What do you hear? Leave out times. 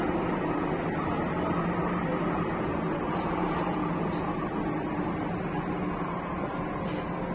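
MTR Tsuen Wan line M-Train running between stations, heard from inside the car: a steady, loud running noise of wheels on rail with a constant low hum underneath.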